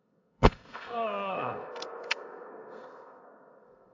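A single shot from an m/39 Mauser bolt-action rifle. It is followed by a long groan that falls in pitch, and two sharp clicks about a third of a second apart.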